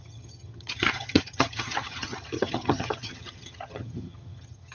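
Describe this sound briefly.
Blocks of reformed and fresh gym chalk crushed and crumbled by hand into loose chalk powder: dry crunching and crackling with sharp snaps, in irregular bursts and short pauses. A faint steady low hum runs underneath.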